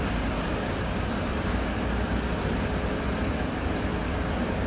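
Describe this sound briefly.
Steady, even rumble of city street noise: traffic and an idling vehicle engine, heaviest in the low end, with a faint steady hum and no breaks.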